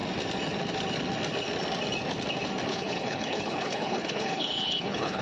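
Bullock cart rolling along a paved road behind two trotting oxen: the spoked wheels and wooden cart rattle and clatter steadily. A brief high tone sounds near the end.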